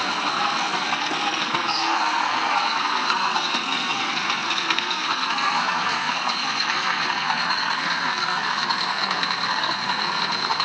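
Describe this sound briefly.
Heavy truck engine running steadily, with a faint high whine held throughout.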